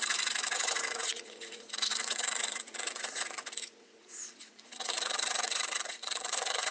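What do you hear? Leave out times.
Sandpaper rubbed by hand over the bare aluminium housing of a 1960s Black & Decker D520 drill.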